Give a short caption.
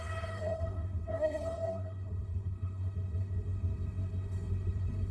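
Twin Cummins LTA50L V16 diesel engines of a locomotive running with a steady low drone, heard close up from the car behind.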